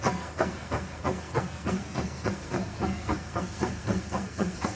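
Steam locomotive working steadily, with sharp exhaust beats about three a second, quickening slightly towards four, over a steady hiss of steam.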